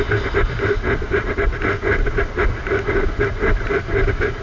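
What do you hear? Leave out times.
Steady rushing road and wind noise from a moving ride, with a constant hum and fast, even rattling throughout.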